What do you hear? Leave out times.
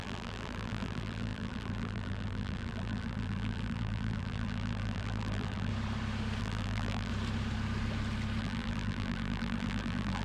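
Four-wheel-drive vehicle's engine running at a steady, low pitch as it drives along wet beach sand, with hiss from the tyres and water.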